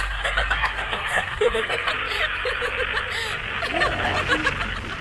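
Many overlapping voices murmuring and chuckling in short fragments, layered over a low steady hum.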